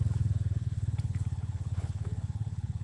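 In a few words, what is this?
vehicle engine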